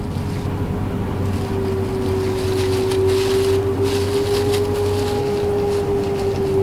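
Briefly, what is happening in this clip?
Sound-design drone: one held tone that wavers slowly in pitch over a low hum.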